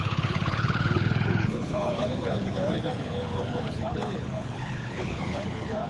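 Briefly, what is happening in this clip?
A motor vehicle engine running close by with a whine that rises and falls.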